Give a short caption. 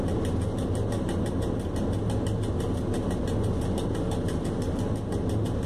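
Steady running noise inside the cab of an electric locomotive under way: a low rumble of motors and wheels on the rails, with no break or change.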